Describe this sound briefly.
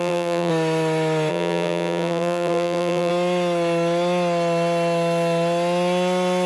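Husqvarna 395XP two-stroke chainsaw on an Alaskan chainsaw mill running at full throttle while ripping a fir log lengthwise, its pitch wavering a little under the load of the cut.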